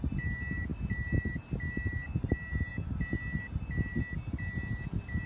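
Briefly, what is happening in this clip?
2016 Toyota Harrier's reverse warning beep sounding in the cabin while the car backs into a bay.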